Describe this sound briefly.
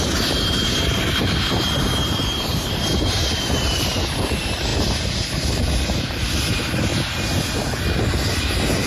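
Cirrus Vision SF50 VisionJet's single Williams FJ33 turbofan at takeoff power during the takeoff roll: a steady high whine over a deep rumble.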